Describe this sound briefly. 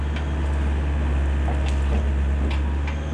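Mini excavator's diesel engine running steadily under hydraulic load, with brush and small trees cracking and splintering as the bucket and thumb tear them out.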